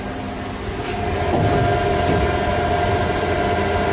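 Industrial machinery running with a steady hum and a fixed whine that grows louder after about a second, with one sharp knock about one and a half seconds in.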